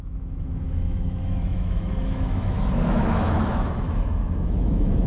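A vehicle's engine and road noise as it pulls away and gathers speed: a steady low rumble with a rush of tyre and wind noise that swells from about half a second in.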